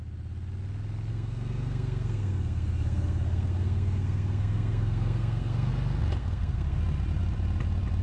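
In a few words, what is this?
motorcycle engine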